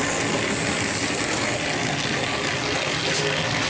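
Model diesel locomotive running along the track: a steady, even whirr of its small electric motor and wheels on the rails.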